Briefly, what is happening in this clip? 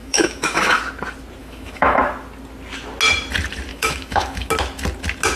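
Wooden spoon stirring a chili, scallion and garlic dressing in a bowl, with many quick knocks and clinks against the bowl's side.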